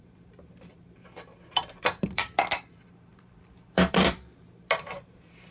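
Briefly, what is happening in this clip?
A screwdriver and linesman's pliers tapping and twisting sheet-metal knockouts out of a Sol-Ark 12k inverter's bottom panel. Irregular sharp metallic clicks and clinks, some ringing briefly.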